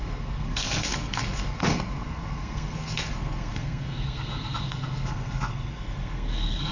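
Wacom One pen tablet being written on: the plastic pen nib taps and scratches across the tablet surface in short strokes, with a sharper tap about one and a half seconds in and a run of light scratching in the second half.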